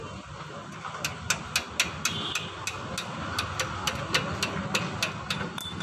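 A run of sharp metal taps, about four a second for several seconds, from a metal rod tapping against a welded metal joint, over a steady low hum.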